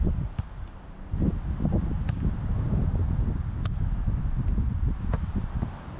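Wind buffeting the microphone in a steady ragged rumble. Four sharp slaps sound about a second and a half apart, as hands strike the volleyball during a rally.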